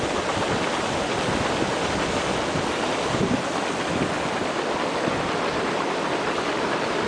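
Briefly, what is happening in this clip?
Steam jetting out of volcanic fumaroles in a steady, loud hissing rush.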